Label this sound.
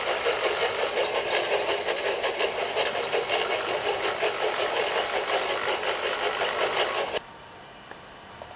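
model train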